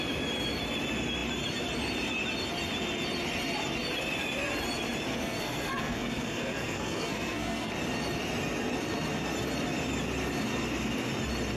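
Children's battery-powered ride-on toy motorcycle driving over a tiled floor: a steady whine from its electric motor and gearbox over the rumble of its hard plastic wheels.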